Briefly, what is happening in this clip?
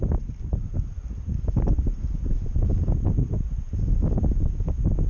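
Wind buffeting the microphone.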